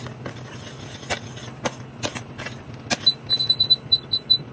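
Metal teaspoon stirring oatmeal in a small stainless steel pot. It clicks against the pot's sides several times, then gives a quick run of short high squeaks as it scrapes the bottom, about three seconds in.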